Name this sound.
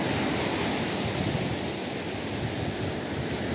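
wind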